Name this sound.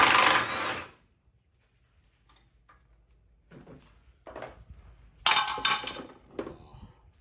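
impact wrench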